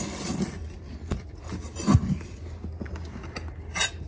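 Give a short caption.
A metal tool digs and scrapes through a tub of annealing ash, clinking several times against metal.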